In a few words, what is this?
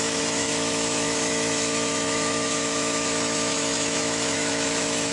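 plasma cutter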